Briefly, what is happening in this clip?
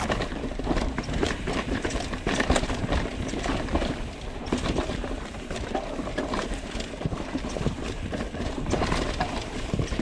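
Mountain bike ridden over a rocky, leaf-covered trail: tyres crunching over leaves and rock, with the bike rattling and knocking over the bumps.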